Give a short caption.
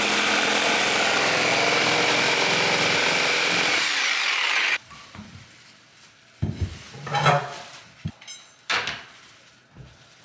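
Irregular knocks and scrapes of hand tools prying at old floorboards.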